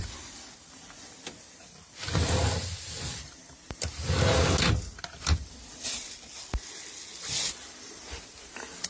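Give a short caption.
A window being slid or shifted in its frame.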